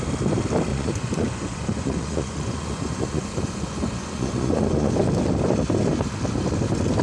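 Vehicle travelling along a paved road: a steady low rumble of engine and road noise.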